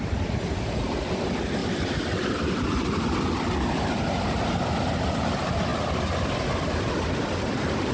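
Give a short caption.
A long, steady rushing noise of a passing vehicle.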